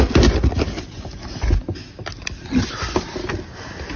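Handling noise as a cardboard shipping box is moved and opened: two sharp knocks just after the start, a dull bump near the middle, then scattered softer clicks and rustles.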